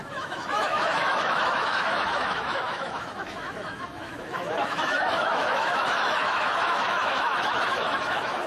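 A studio audience laughing, the laughter swelling about half a second in, easing off in the middle, and building again from about four and a half seconds in.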